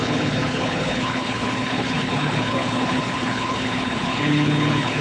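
Steady, loud machine noise in a workshop: an even rushing hiss with a faint high whine held throughout.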